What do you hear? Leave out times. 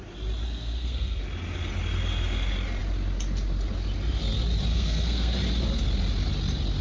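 Crankshaft grinding machine running.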